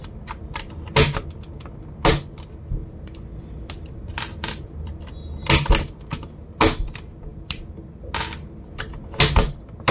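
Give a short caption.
Sharp plastic clicks and clacks of a computer keyboard being handled.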